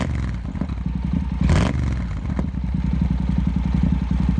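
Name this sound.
motorcycle engine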